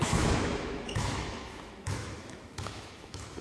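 A football kicked hard, the loudest sound, followed by several more thuds about a second apart, all echoing around a large sports hall.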